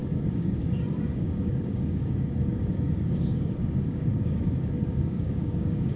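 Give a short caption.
Cabin noise of an Airbus A319-111 on final approach, heard from a seat over the wing: a steady rush of engine and airflow noise with a constant hum running through it.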